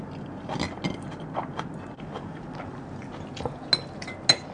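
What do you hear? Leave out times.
Close-up eating sounds: chewing and biting on chicken curry and rice, with scattered sharp clinks of a metal spoon against a ceramic plate.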